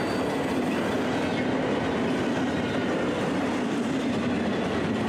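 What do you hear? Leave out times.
Double-stack intermodal well cars of a freight train rolling past: a loud, steady rumble of steel wheels on rail, with sharp clicks now and then and faint high wheel squeal.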